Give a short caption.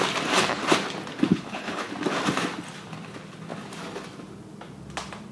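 Crumpled newspaper packing and wrapping rustling and crinkling as hands pull it out of a cardboard shipping box.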